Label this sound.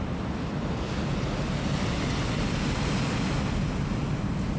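waves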